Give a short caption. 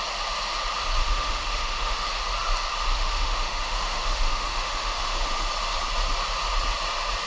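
Steady rush of flowing stream water, an even hiss without distinct splashes.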